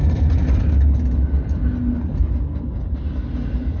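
Low rumble of a narrow-gauge electric train's wheels on the rails, heard from inside the passenger car as it pulls slowly into a station, the rumble easing as it slows.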